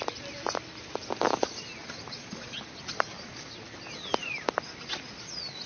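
Birds chirping with several quick falling high-pitched calls, over a small child's footsteps crunching on dry leaves and twigs, loudest about one and a half seconds in.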